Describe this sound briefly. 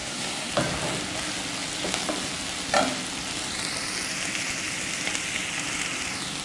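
Freshly added sliced onions sizzling in hot coconut oil in a non-stick pot while a wooden spatula stirs them. A steady frying hiss runs under occasional sharp knocks.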